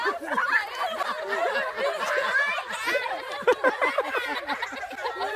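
Children laughing, several high voices overlapping in giggles and short shrieks.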